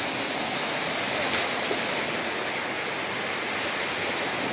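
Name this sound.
surf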